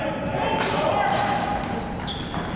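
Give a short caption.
Indoor ball hockey play on a gym floor: repeated sharp clacks of sticks hitting the ball and the floor, echoing in the hall, with players' voices calling out at times.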